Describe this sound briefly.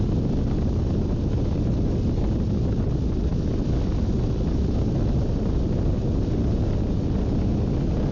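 Nieuport 23 C-1 biplane's engine, just started, running steadily, with the propeller wash buffeting the microphone.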